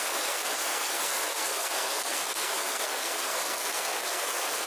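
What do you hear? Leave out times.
Heavy rain falling, a dense, steady hiss of drops.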